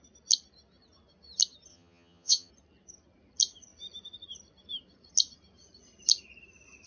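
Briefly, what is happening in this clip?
Zitting cisticola calling.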